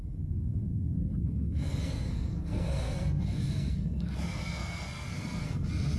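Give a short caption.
A hurt woman breathing heavily in pained, uneven breaths and gasps.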